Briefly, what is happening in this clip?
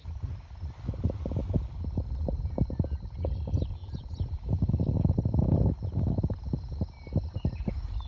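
Outdoor ambience: a continuous low rumble of wind on the microphone, with scattered clicks and rustles from handling the phone and stepping about. A faint steady high tone runs underneath.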